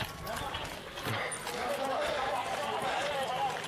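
Hurried running footsteps on a street, with raised voices calling out in the second half.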